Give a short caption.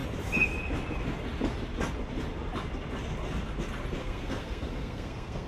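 Empty Koki 50000 container flatcars rolling past, their wheels clicking over rail joints in a steady clickety-clack.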